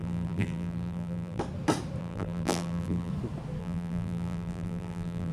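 An engine running steadily with a low hum, with a few sharp knocks over it, the loudest about two and three seconds in.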